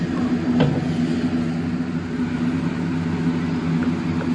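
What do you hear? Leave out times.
Plastic riding-mower body panels being handled and lifted off, giving scattered clicks and knocks over a steady low hum.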